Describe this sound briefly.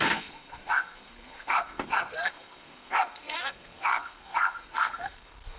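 A dog barking in quick runs of short barks.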